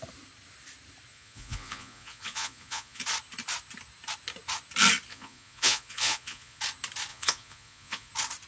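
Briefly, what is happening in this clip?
A hand rubbing and scraping at a textured painting surface, giving a quick run of small scratchy strokes with short pauses.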